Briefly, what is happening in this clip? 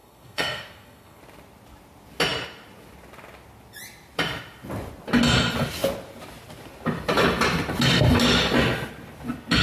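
Sounds of abdominal repetitions on a metal Roman chair.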